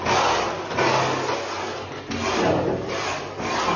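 A steel plastering trowel scraping across wet cement-and-sand mortar as it smooths a wall patch, in several rasping strokes about a second apart.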